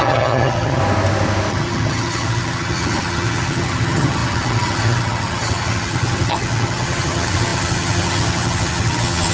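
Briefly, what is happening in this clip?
CSX GP40-2 diesel locomotive sounding its multi-note air horn as it approaches.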